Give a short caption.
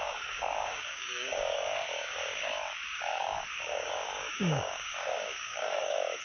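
Dense chorus of many narrow-mouthed frogs (อึ่ง) calling together from a pond.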